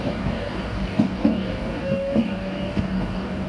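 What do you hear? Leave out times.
Class 390 Pendolino electric train moving along the platform, with a steady hum and running noise.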